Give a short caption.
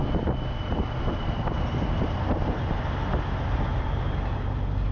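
A heavy truck's diesel engine running steadily while driving, heard inside the cab as a low drone.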